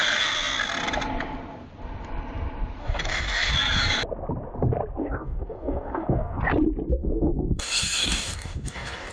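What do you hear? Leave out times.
A fishing reel is cranked in with a scraping, ratcheting sound. Later a hooked northern pike thrashes and splashes at the water's surface beside the canoe.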